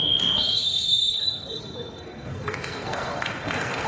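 Referees' whistles: two steady, shrill blasts that overlap, the second slightly higher in pitch, stopping play in an indoor basketball game. Together they last about a second and a half from the start, followed by court noise of shoes and players.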